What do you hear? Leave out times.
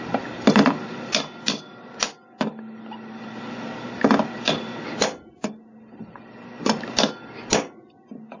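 Hammer striking a steel punch held on a wire rope ferrule sleeve clamped in locking grip pliers.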